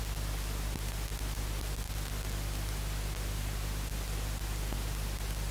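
Steady static hiss over a low electrical hum, with scattered sharp clicks, the loudest about half a second in and several more in the following second.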